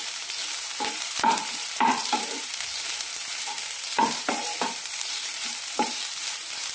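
A wooden spatula scraping and knocking against a nonstick frying pan as it stirs and tosses a dry, crumbly tapioca-and-broken-wheat puttu mixture. The strokes come irregularly, a few sharper knocks among softer scrapes, over a faint steady hiss from the hot pan.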